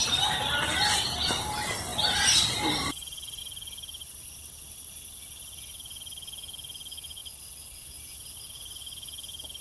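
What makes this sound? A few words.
insects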